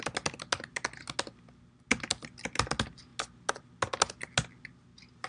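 Typing on a computer keyboard: two quick runs of keystrokes with a short pause between them, then a single key press near the end.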